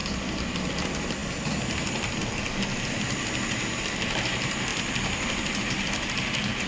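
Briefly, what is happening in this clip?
N-scale model train, a Minitrix BB 22000 electric locomotive hauling grain hopper wagons, running along the track.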